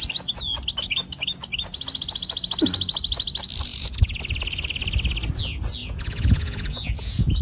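European goldfinch singing: a fast run of high twittering trills and buzzy notes, with a long steady trill around the middle and a few quick sweeping notes near the end.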